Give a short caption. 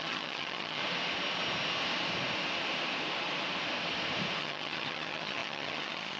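Jet aircraft engines running steadily.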